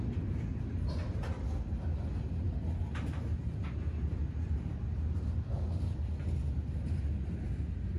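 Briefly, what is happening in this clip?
CSX freight train rolling by: a steady heavy rumble of diesel locomotives and railcars with wheels clacking on the rails.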